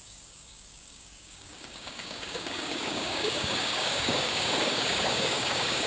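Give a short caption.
Chickens calling, with a rooster crowing, in a few short calls spread over a steady high drone.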